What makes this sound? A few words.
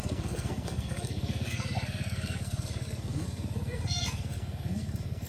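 motorcycle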